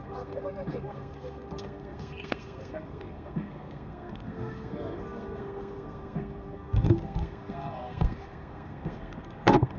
Taranto, Province of Taranto, Italy - Conversation on leaving and be elsewhere
Pink Floyd played back by a posh cafe' by the sea.
27 June 2012